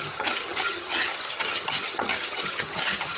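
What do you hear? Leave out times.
Mustard seeds, chana dal and urad dal frying in hot oil in a kadai, sizzling with scattered sharp crackling pops while a wooden spatula stirs them.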